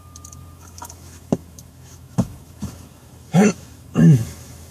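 A man's two short vocal sounds, each dropping in pitch, about three and a half and four and a half seconds in, after a few light clicks of handling. A faint high steady tone sounds for about the first second.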